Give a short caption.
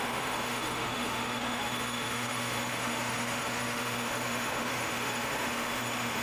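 Toshiba VC-PB9 canister vacuum cleaner running steadily as its nozzle sucks up cut hair from a hard floor.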